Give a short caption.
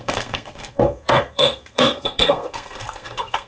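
Large roll of heavy white paper being unrolled and spread on a wooden table, rustling and crackling.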